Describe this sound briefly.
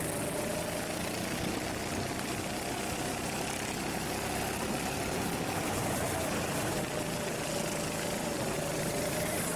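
Rental go-kart engine running hard at race speed.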